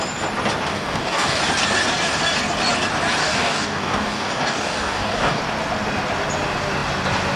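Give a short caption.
Caterpillar 235 hydraulic excavator's diesel engine running under load as its steel bucket digs and scrapes through broken rock. Sharp knocks of rock on steel come a few times.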